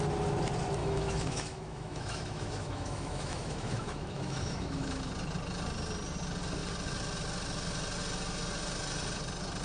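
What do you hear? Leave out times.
Diesel engine of a Scania OmniCity N94UD double-decker bus, heard from inside the saloon as a steady low rumble.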